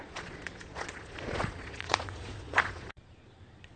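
Footsteps crunching lightly and irregularly on a gravel path. They stop abruptly about three seconds in.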